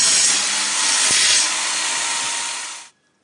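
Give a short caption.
Homemade table saw running with its circular blade cutting a wooden board.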